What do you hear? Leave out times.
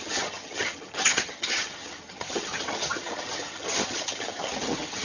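Heavy PVC apron and rubberised clothing rustling, crinkling and creaking as they are handled and put on, with irregular sharp crackles and clicks.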